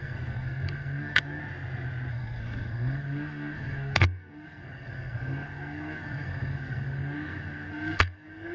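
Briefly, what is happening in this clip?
Snowmobile engine running along a trail, its pitch rising and falling with the throttle. A few sharp knocks cut through, and the engine briefly drops off after some of them.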